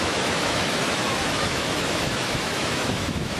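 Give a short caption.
Waterfall cascading over rock.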